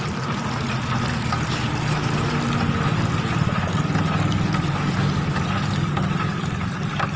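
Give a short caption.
Water from a garden hose running and splashing into a plastic bucket as it fills, while a hand stirs NPK and humic-acid fertilizer into the water.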